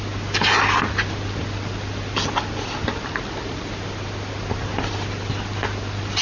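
Pages of a glossy album photobook turned by hand: two papery swishes, about half a second in and near the end, with light ticks and taps of paper and fingers between.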